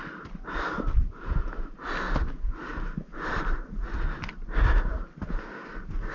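A hiker breathing hard and rhythmically on an uphill climb, a breath in or out about every half second, with occasional low thumps.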